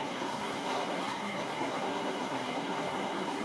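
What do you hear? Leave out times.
Diesel engine of a 1995 Mack RD688S tri-axle dump truck running steadily while the hydraulic dump body is lowered.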